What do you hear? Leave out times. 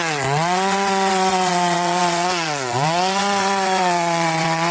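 Stihl MS 382 two-stroke chainsaw at full throttle ripping a wooden plank lengthwise.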